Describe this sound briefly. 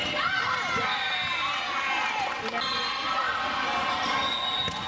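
Volleyballs being hit and bouncing on a hard court floor, amid overlapping voices of players and spectators in a large sports hall.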